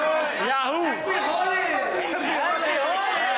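Overlapping chatter of several people talking and calling out at once, with no single voice standing out.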